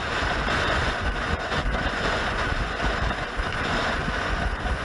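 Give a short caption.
Wind rushing over the microphone of a moving motorcycle, with engine and road noise underneath, loud and steady.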